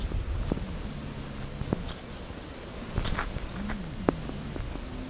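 Insects such as crickets keep up a steady high-pitched trill. A few faint sharp clicks and a short scratchy burst about three seconds in sound over it.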